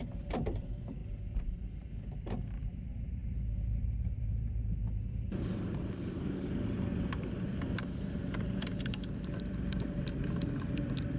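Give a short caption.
Steady low vehicle rumble with scattered sharp clicks and knocks from hand and screwdriver work on a VW T4 van's door mirror mount.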